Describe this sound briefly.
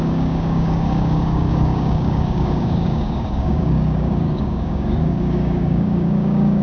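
Performance car engine under hard acceleration on a race track, its pitch climbing through each gear and dropping at the shifts and lifts.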